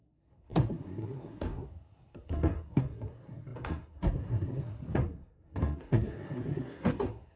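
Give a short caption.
Skateboard wheels rolling on a plywood mini ramp.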